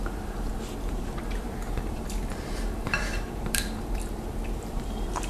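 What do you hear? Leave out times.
Fingers mixing rice on a glass plate: scattered soft clicks and squishes.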